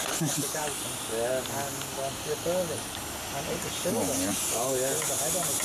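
Steady steam hiss from a live-steam model Ivatt 2-6-2 tank locomotive, getting a little louder about four seconds in. A single sharp metallic click comes just after the start.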